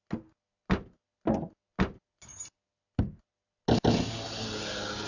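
Recorded car-noise samples auditioned one key at a time in a sample editor: a string of short knocks and thunks, about one every half second. Near four seconds in, a longer sample with a steady low tone under a noisy hiss plays for about two seconds and cuts off suddenly.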